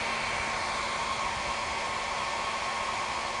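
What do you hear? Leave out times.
Handheld hair dryer switched on with a click.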